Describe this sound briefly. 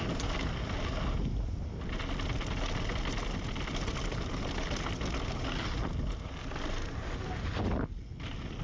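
Wind buffeting a helmet or chest camera's microphone over the tyres, chain and frame of a YT Capra mountain bike rattling and clattering down a fast downhill trail, with several brief lulls.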